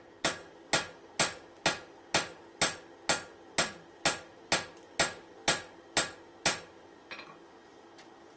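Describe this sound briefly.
Hand hammer striking a red-hot wrought iron hammer head on an anvil.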